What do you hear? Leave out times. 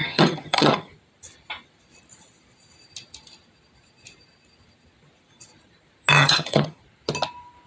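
Small glass jar being handled and set down on a tabletop: a few clinks and knocks, a short rustling scrape, and later another cluster of knocks, one leaving a brief glassy ring.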